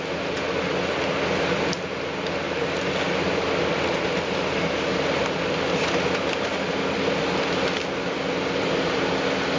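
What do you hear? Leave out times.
Kubota SVL compact track loader's diesel engine running steadily with a constant hum as it works a grapple.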